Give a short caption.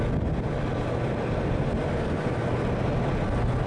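Steady running noise from a moving car pacing a train: road and wind noise mixed with the steady drone of the EMD F-unit diesel locomotives alongside.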